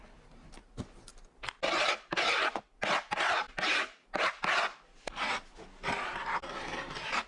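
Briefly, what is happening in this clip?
Hands rubbing and pressing across a skateboard deck and its sheet of grip tape, making repeated irregular scraping strokes.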